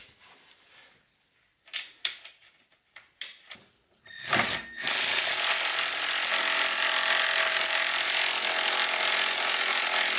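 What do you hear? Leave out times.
A few light knocks of parts being handled.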